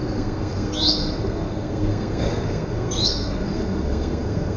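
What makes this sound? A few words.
canary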